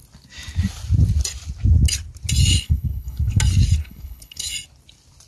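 Short clicks and rustles of a takeaway noodle container and utensils being handled while eating, over irregular bursts of low rumble on the microphone; it all dies down after about four seconds.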